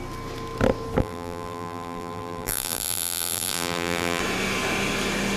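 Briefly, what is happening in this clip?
A single short MIG tack weld.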